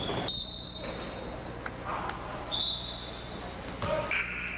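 Basketball game in a gym: a few short, high-pitched tones over a steady low hum, with a couple of sharp knocks in between.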